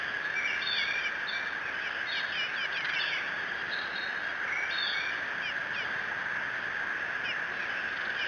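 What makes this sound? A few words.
bird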